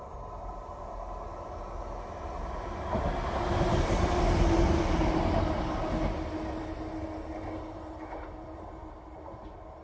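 GWR Class 165 Turbo diesel multiple unit passing through at speed: its rumble and wheel noise build, are loudest from about three and a half to five and a half seconds in, then fade away. A steady hum rides over the noise as it goes by.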